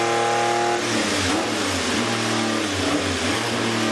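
Porsche 956's twin-turbocharged 2.65-litre flat-six running on a chassis dynamometer. It holds steady revs for about a second, then the revs drop and wander, and it settles back to steady revs near the end.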